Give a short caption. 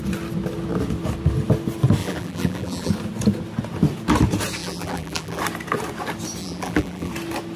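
Cardboard Nike shoe box and its paper insert being handled: scattered rustles, scrapes and light taps, with a faint steady hum underneath.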